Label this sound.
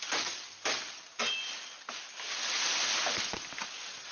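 machete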